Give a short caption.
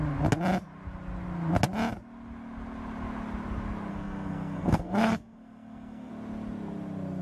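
Supercharged 3.2-litre V6 engine of a VW Caddy van heard from inside the cabin, pulling hard under load at around 3,000–3,700 rpm.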